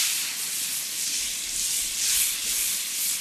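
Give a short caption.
Chunks of burbot frying in browned butter in a frying pan: a steady sizzle that swells and fades as the pan is tossed.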